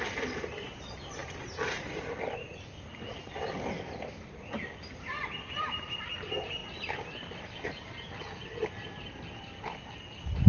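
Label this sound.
rooster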